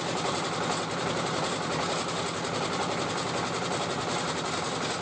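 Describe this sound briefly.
Engine running steadily, belt-driving a rice-puff extruder machine as the puffed rice tube is pushed out of its nozzle.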